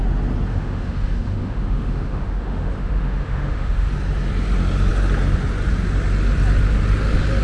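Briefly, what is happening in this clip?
Street traffic.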